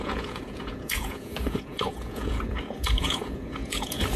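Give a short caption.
Chewing a mouthful of Whole Shabang potato chips.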